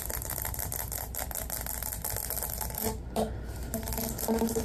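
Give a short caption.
Latex-gloved hands rubbing and sliding along a ribbed, corrugated plastic tube: a dense run of fast ticking and scratching as the fingers run over the ribs.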